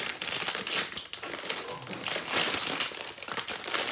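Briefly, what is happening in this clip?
Plastic snack bag of Maryland Cookies Minis crinkling and rustling as it is pulled open and handled, with irregular sharp crackles.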